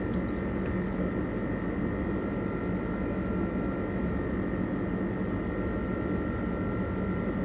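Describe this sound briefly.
Steady machine hum, with two faint high tones held over it.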